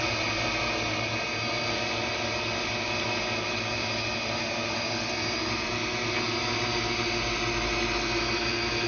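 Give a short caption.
Multirotor drone's electric motors and propellers humming steadily as it hovers. The hum holds several tones that step slightly in pitch now and then as the drone holds position.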